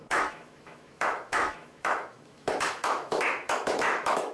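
A slow clap: hands clapping one sharp clap at a time, about a second apart, then quickening into faster, denser clapping over the last two seconds.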